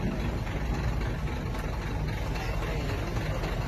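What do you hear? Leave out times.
Steady low rumble of an idling engine.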